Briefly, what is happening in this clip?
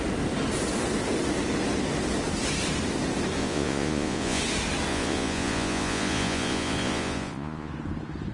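New York City Subway shuttle train approaching and passing close by, its wheels rumbling on the rails and growing louder as it goes past, with a few brief sharp clatters.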